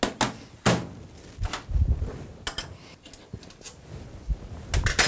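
Steel plates and fittings of a diesel pump assembly stand being handled: a series of metallic clicks and clunks, with a low thump about two seconds in and a cluster of knocks near the end.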